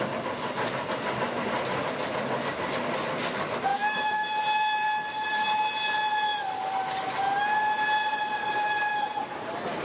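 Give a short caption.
Narrow-gauge steam locomotives SKGLB No. 4 and Mh.6 working a train, with fast, steady chuffing exhaust beats.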